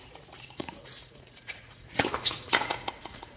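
Frontenis rally: sharp smacks of the rubber ball off the rackets and the fronton wall, the loudest cluster about two seconds in, with players' footsteps on the court floor.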